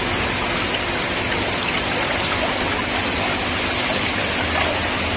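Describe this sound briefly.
Steady watery hiss and spatter of water churned by a running ultrasonic mist maker in a paludarium.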